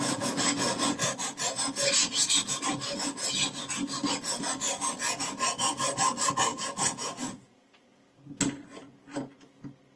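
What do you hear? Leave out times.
Abrasive stone on the guide rod of a fixed-angle knife sharpener, stroked rapidly back and forth along a kitchen knife's edge in an even rhythm.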